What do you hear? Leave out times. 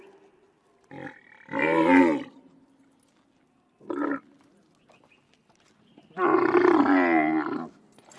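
Camel calling.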